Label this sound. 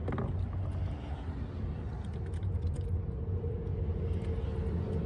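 spray bottle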